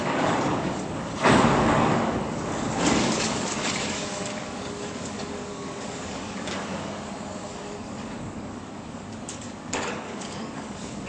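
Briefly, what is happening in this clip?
Excavator grapple breaking up a concrete block wall.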